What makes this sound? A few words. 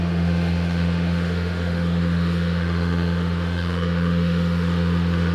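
tractor engine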